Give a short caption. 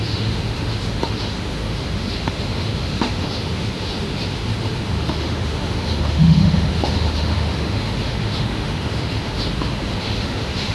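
Tennis balls struck by a racket and bouncing on a hard court.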